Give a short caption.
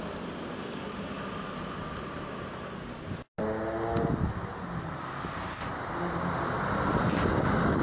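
Outdoor rumble of jet airliners on landing approach mixed with road traffic.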